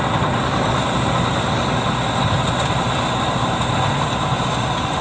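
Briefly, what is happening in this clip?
Combine harvester's engine and machinery running steadily as it cuts rice, a constant low hum and rumble.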